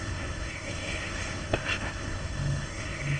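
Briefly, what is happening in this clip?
Steady rush of airflow over an action camera's microphone during a tandem paraglider flight, with a few sharp clicks from the camera pole and harness.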